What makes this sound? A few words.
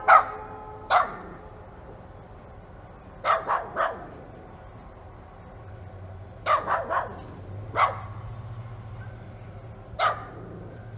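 dog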